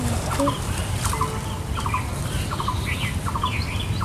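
Birds calling around the pond: short clipped calls repeating about twice a second.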